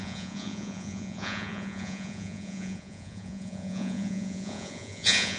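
Steady electric-motor hum of running powder machinery, the screw conveyor and auger powder filler. It dips briefly about two and a half seconds in, and a single sharp clack comes about five seconds in.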